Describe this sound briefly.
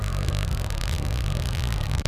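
Hot air gun blowing steadily on a circuit board, melting the solder to lift off a Bluetooth speaker's charging jack, over a low steady hum.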